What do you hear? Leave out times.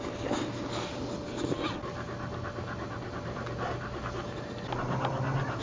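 Boxer dog panting and licking her newborn puppies.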